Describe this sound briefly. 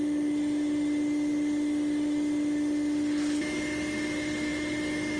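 Sandblasting in an abrasive blast cabinet with a Sears Craftsman shop vacuum running.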